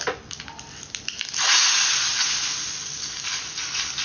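Hot oil tempering of mustard seeds, cumin and curry leaves poured into a pot of rasam. It gives a few sharp crackles, then a sudden loud sizzle as the oil hits the liquid, about one and a half seconds in, which slowly fades.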